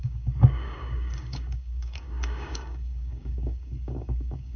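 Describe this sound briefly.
Small desk handling sounds of sticker work: metal tweezers clicking and tapping against paper while stickers are peeled off a sticker sheet and pressed onto a planner page, with a couple of brief paper rustles.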